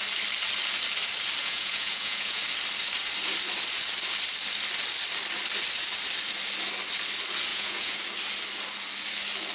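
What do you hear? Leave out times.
Small fish and sliced onions sizzling in hot oil in an aluminium wok, a steady hiss.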